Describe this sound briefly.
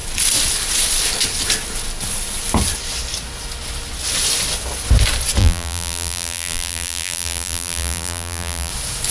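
Hands working loose compost soil around a transplanted celery plant: scratchy rustles of soil, straw and leaves, with a few soft thumps as the soil is pressed down.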